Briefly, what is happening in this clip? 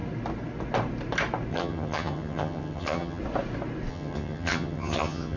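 Runny, glossy pink slime poked and squished by fingers, giving many irregular wet clicks and pops over a steady low background hum.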